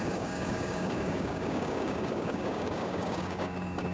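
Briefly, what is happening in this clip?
A small open boat's motor runs steadily at cruising speed, a constant even-pitched drone.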